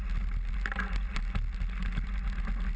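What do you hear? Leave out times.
A mountain bike rolling fast down a dirt forest trail, heard through a bike-mounted action camera: a steady loud low rumble of tyres, frame vibration and wind.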